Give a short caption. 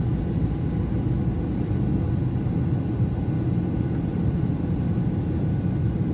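Steady low rumble of a jet airliner in flight, heard from a window seat inside the cabin: engine and airflow noise with a faint steady whine.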